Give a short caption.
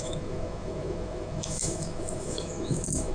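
Mostly quiet handling of a PinePhone as its battery is taken out: scattered small plastic clicks and taps, with a couple of soft knocks of the phone being set down or pressed.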